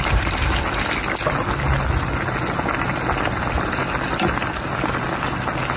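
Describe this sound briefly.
Chicken, bamboo shoot and saluyot broth bubbling in a wok, a steady hiss, with a few sharp taps of a utensil against the pan.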